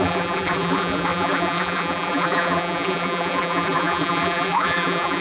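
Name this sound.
vehicle horn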